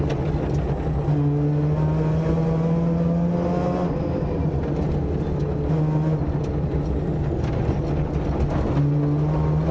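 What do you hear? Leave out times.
Mazda RX-7 rally car's rotary engine heard from inside the cabin.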